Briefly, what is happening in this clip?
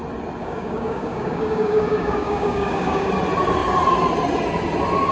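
A BART Fleet of the Future subway train pulls into an underground station platform. It grows louder as it comes in and slows, with a whine that falls in pitch and a steady higher tone.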